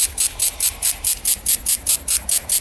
Sound effects > Animals
Katydid or Cricket on street
A chirping bug by the street. I filtered out the wind/traffic noise as best I could.
bug, chirp, cricket, field-recording, insect, katydid, night, road, street